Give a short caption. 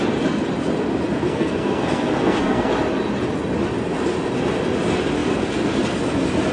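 Freight cars (covered hoppers and boxcars) rolling past: a steady rumble of steel wheels on the rail with a clickety-clack over the rail joints.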